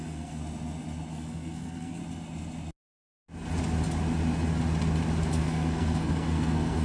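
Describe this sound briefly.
Diesel engine of a Yanmar AW70V rice combine harvester running steadily as the machine tracks through deep paddy mud.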